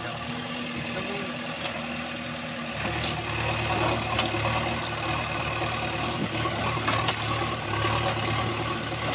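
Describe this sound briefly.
JCB 3DX backhoe loader's diesel engine running, its note strengthening for stretches as the hydraulic backhoe arm and bucket are worked, with a few sharp metallic knocks.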